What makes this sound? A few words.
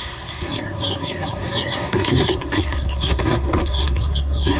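chicken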